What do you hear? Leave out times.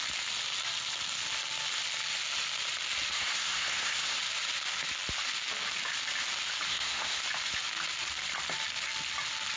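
Water spinach (kangkong) stems sizzling in hot oil and garlic in a metal wok, starting suddenly and loudly as they hit the pan and settling a little over time.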